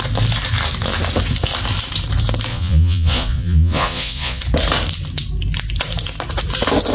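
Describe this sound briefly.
Cardboard packaging being torn and cut open by hand and with a snap-off utility knife: continuous crinkling, scraping and tearing of paper and cardboard, broken by several short pauses.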